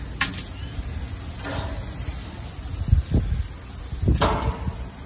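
Metal barbecue tongs clicking and scraping against the grill grates as chicken is lifted off, a few sharp clicks about half a second in and again near the end, over a low steady rumble.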